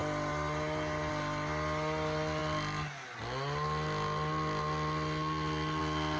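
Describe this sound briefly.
Robin NB351 35cc two-stroke engine of a field trench-cutting machine running fast.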